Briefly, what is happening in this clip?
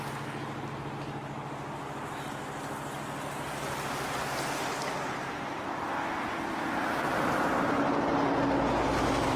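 Pickup truck driving past on a wet road.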